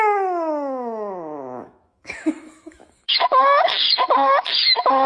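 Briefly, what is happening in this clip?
Small Chihuahua-type dog howling.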